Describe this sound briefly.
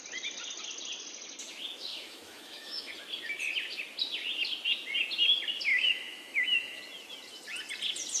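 Nature ambience of many small birds chirping and trilling over a steady background hiss.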